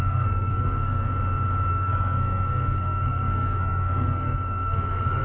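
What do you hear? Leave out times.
A curved LED light bar on a Dodge Cummins diesel pickup whistling in the wind at highway speed: one steady high tone, like a jet, over the deep drone of the engine and road, heard from inside the cab.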